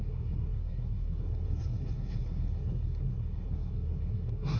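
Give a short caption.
Steady low rumble throughout, like a distant engine, over which macaques give a few short shrill cries.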